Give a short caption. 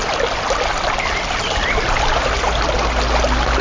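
Running water, swelling in irregular splashing surges.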